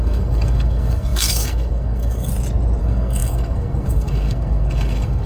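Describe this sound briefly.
Thin, wafer-like Clancy's potato chips being crunched and chewed.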